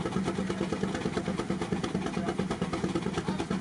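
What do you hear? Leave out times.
Baker Uniflow steam traction engine running steadily under load, belted to a Prony brake for a horsepower test, with a rapid, even exhaust beat.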